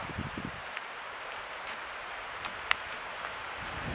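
Rustling and a few low thumps of a deer moving right beside a trail camera, over the camera microphone's steady hiss, with a sharp click about three seconds in.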